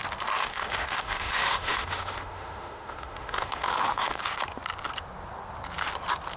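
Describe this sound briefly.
A metal knife and spoon spreading lobster mayonnaise over crisp toasted bread, with many short, irregular scrapes and crunchy clicks.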